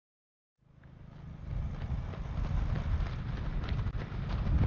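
A group of marathon runners' footfalls on the road, quick and uneven, over a steady low vehicle rumble; the sound fades in from silence about a second in.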